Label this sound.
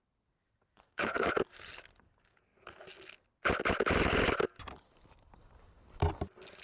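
camera handling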